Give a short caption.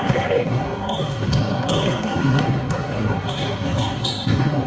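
Players and people on the bench calling out and shouting during play, with a basketball being dribbled on the court floor, its bounces coming as sharp knocks among the voices.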